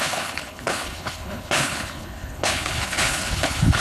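Repeated blade strokes hacking into a banana plant, about one a second. Each stroke gives a sudden hit followed by a crackling rustle of dry banana leaves.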